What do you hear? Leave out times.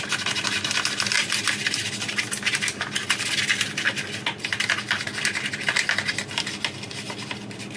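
Toothbrush bristles scrubbing a tackle box tray wet with degreaser to loosen rust stains and crud: quick, rapid scratchy strokes in several bouts with short easier stretches between.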